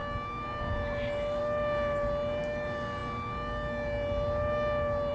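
A steady, held tone at a nearly constant pitch with several overtones, over a low noisy rumble.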